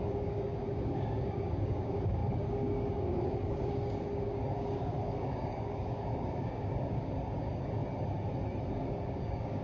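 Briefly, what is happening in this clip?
Canada Line Hyundai Rotem metro train running through a tunnel, heard from inside the car.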